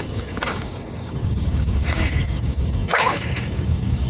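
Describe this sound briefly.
Insects chirping in a steady, evenly pulsed high chorus, like crickets.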